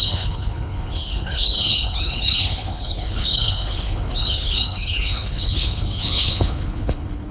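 Birds chirping and calling in quick repeated bursts, with a faint low rumble underneath.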